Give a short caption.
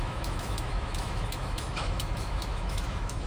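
Freight train with an RJ Corman diesel locomotive and tank cars rolling slowly past: a steady low rumble with irregular sharp clicks from the wheels on the rails.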